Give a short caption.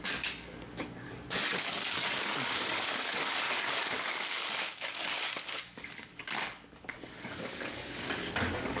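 Aluminium foil being crumpled up by hand.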